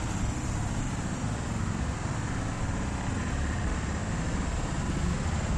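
Steady outdoor background noise: a low, even rumble with a hiss above it and no distinct events.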